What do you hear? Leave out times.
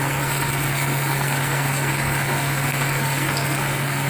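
Lamb pieces cooking in tomato, yogurt and spices in a steel pot on a gas stove, with a steady sizzle over a constant low hum.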